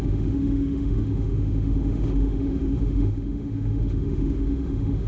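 An engine running steadily at an even speed, a constant low hum over a rumble.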